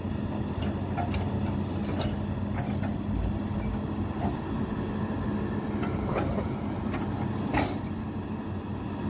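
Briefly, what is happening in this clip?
Amphibious excavator's diesel engine running steadily, an unchanging hum with a few sharp clicks and knocks over it.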